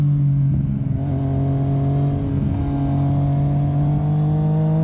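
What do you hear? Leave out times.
Yamaha FZ-09's three-cylinder engine running under way, its pitch rising and falling with the throttle as the bike rides through curves.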